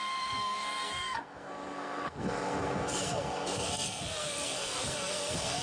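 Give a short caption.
Pneumatic belt file sander running with a steady high whine.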